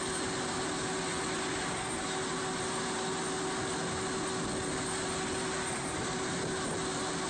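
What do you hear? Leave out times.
Vermeer Navigator horizontal directional drilling rig running steadily: its diesel engine and hydraulics give an even, unbroken drone with a steady whine.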